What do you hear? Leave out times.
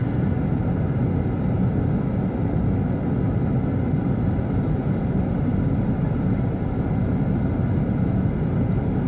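Steady engine and cabin noise of an airliner moving on the ground, heard from inside the passenger cabin.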